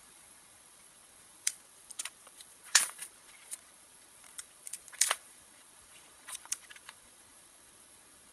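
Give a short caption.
Small dry twigs snapped by hand: about a dozen sharp, irregular cracks.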